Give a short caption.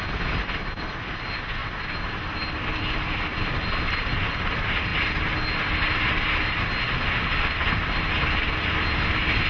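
Union Pacific 844, a 4-8-4 Northern steam locomotive, running at speed: a steady rushing sound with no separate exhaust beats.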